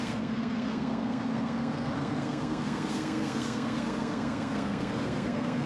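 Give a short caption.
A pack of stock cars racing on a short oval track, their engines running loud and without a break. The engine note keeps rising and falling as the cars accelerate off the turns and pass by.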